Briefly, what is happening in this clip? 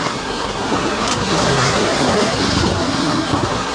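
Wind buffeting the microphone over the steady wash of sea waves, with a few brief knocks.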